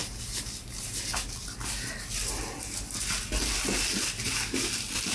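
Paper and thin cardboard packaging rustling and crinkling as it is handled, with small scrapes and clicks, louder in the second half.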